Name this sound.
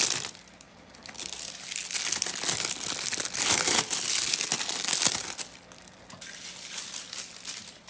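frying pan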